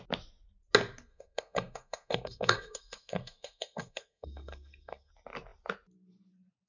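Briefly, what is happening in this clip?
Kitchen utensils and bowls being handled while a cream is prepared.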